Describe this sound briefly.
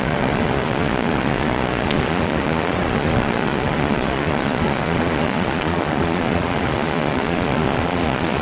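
Water pouring down a concrete dam spillway into the river below: a steady, even rush of white water.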